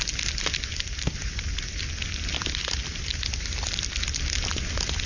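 Fire crackling, with dense sharp pops over a steady low rumble. It cuts out for an instant near the end.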